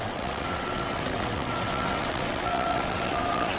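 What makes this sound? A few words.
backup alarm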